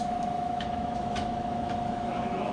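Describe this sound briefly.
Refrigeration system running while being charged with refrigerant: a steady hum with a constant mid-pitched whine, and a few faint clicks.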